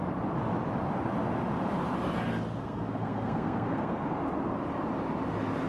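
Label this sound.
ambulance siren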